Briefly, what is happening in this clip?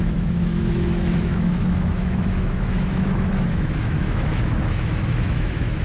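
Honda VFR800's V4 engine running at road speed, its pitch shifting a little with the throttle, under steady wind noise on the microphone.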